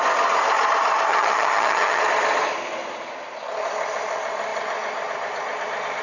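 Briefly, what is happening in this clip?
Diesel engines of vintage buses pulling away: a single-deck Metro-Scania moving off.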